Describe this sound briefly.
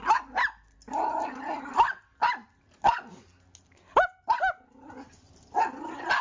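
Small Yorkshire terrier barking over and over in quick runs of sharp yaps, with short pauses between runs.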